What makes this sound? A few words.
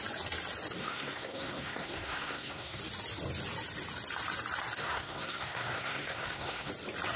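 running water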